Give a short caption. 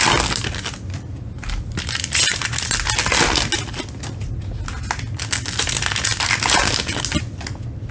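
Foil trading-card pack wrappers crinkling and tearing as packs are opened, with cards handled and set down on a pile, in repeated short bursts of rustling with brief quiet gaps.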